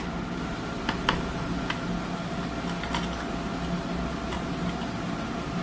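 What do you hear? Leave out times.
Domestic straight-stitch sewing machine stitching fabric.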